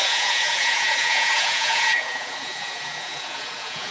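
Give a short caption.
Hand-held hair dryer blowing on a fresh coat of chalk paint.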